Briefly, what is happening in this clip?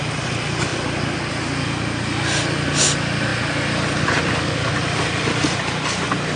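A steady low hum, with a few short scratchy rustles and clicks as a young monkey paws at a plastic motorcycle helmet among dry leaves.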